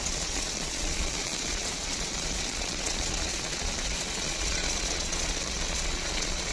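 Curry noodle broth with prawns boiling in a pot: a steady bubbling and crackling.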